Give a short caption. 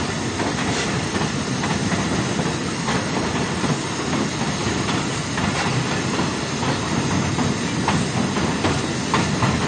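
Passenger train running at speed, heard from an open coach door: a steady rumble of wheels on the track with frequent clicks from the rail joints, and wind rushing over the microphone.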